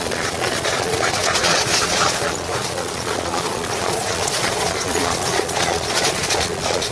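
A German Shepherd and a boxer playing rough on dirt: dog panting with a busy run of short scuffling, scratchy sounds from the tussle.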